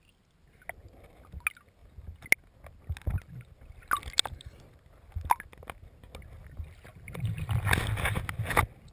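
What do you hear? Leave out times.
Water sloshing and gurgling against a GoPro's waterproof housing as it bobs at the surface and dips under, with frequent sharp knocks and clicks on the housing.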